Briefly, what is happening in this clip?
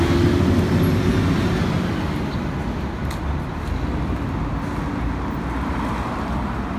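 Road traffic on a busy city street.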